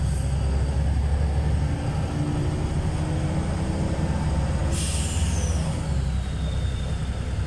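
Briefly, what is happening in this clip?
Inside a LiAZ 5292.22 city bus on the move: the engine and drivetrain run steadily, their pitch shifting a few times with speed.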